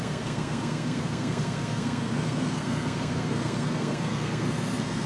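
Steady low background drone, even and unchanging, like a running fan or air-conditioning unit.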